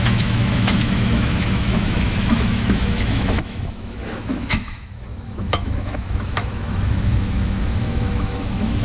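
Steady low mechanical hum that dips for about two seconds midway, with a few sharp metallic clicks from a homemade bearing press's screw and handle being worked by hand, the loudest about halfway through.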